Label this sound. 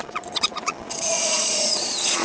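power drill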